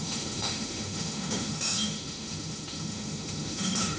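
Oil sizzling in a wok (kadai) at the end of frying fish, with several sharp metal clinks as a spatula scrapes the pan and the fried fish is lifted onto a steel plate. The loudest clink comes about two seconds in.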